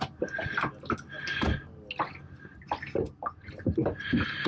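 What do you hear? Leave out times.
Irregular knocks and clicks of hands working around a boat's seacock and hose fitting in the bilge locker, with water splashing in two short bursts. The seacock is being checked for leaks just after launch.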